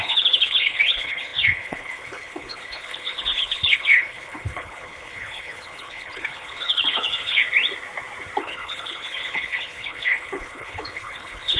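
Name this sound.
songbird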